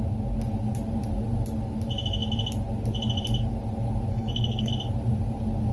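Handheld remote-frequency tester beeping three times in short rapid trills as it picks up the BMW key's 433.92 MHz signal, a sign that the repaired key board is transmitting. Small clicks of the key's push-buttons being pressed come before and between the beeps.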